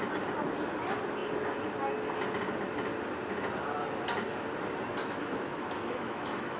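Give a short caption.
Cabin noise of a Cercanías Madrid commuter train running at speed: a steady rumble with scattered clicks from the wheels over the rail.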